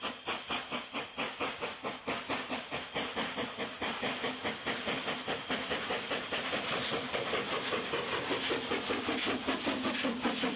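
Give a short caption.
Two-cylinder BR Standard Class 4 4-6-0 steam locomotive 75078 working a train, its exhaust beating in an even rhythm with a hiss of steam.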